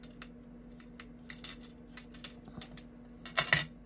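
Light clicks and taps of hands and a bead-handled craft pick working on a glass craft mat, coming more often after the first second and a half. A louder short clatter comes near the end.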